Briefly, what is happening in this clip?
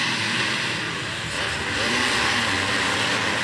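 A pack of motocross bikes at race pace, engines revving hard. The first stretch is lower and more rumbling.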